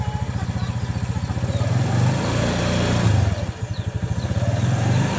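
Motorcycle engine idling with a steady low putter, revving up a little about one and a half seconds in and again near the end as the front wheel rolls forward over a pile of bananas.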